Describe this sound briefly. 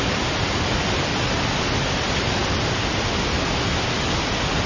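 Steady rush of water pouring through a river dam's gates, an even noise with no breaks.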